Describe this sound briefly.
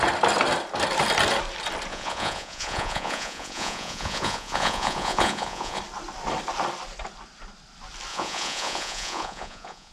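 Long rough-sawn wooden boards dragged across dry leaves and dirt.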